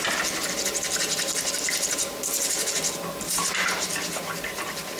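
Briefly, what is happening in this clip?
A toothbrush scrubbing the hard plastic parts of a vintage Action Man figure in soapy water in a sink. It comes in several bursts of quick back-and-forth strokes, with a few light knocks of parts against the sink.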